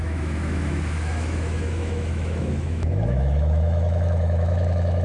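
Car engine running with a low, steady rumble. About two and a half seconds in it is revved up, and the pitch rises and holds higher and louder.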